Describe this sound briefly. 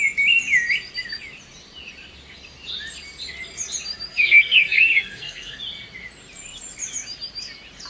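Birds chirping and twittering.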